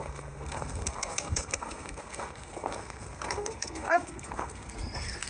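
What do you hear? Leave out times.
Pony's hooves on a wooden horse-lorry ramp as she is led in: a run of heavy thuds during loading.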